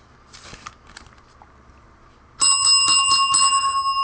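A small metal bell struck in a quick run of about five strokes, its ring holding on after the last one, rung to mark a big hit. Faint handling ticks come before it.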